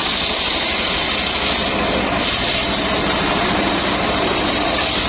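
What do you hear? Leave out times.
Engine-driven homemade circular saw bench running steadily while a teak log is fed through the blade, ripping it lengthwise. Over the engine's drone there is a high whine from the cut.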